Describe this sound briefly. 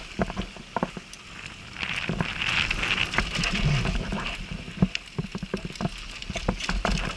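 Downhill mountain bike ridden fast down a dry dirt trail: tyres scrubbing and crunching over dirt and gravel, with constant clattering and rattling over bumps and bursts of louder hiss in places.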